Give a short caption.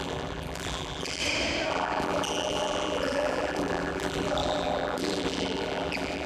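Badminton doubles rally: rackets strike the shuttlecock with sharp, irregular cracks while shoes squeak on the wooden gym floor, with players' voices in between, all echoing in a large hall.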